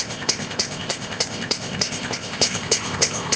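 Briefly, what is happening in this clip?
Fairbanks Morse 2 HP Type T throttling-governed stationary engine running under load, driving its direct-connected 32-volt generator, with an even, regular firing beat.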